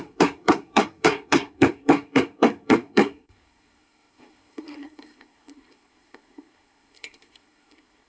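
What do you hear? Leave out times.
Electric drill working into wood in about five runs, its motor pitch sagging under load each time.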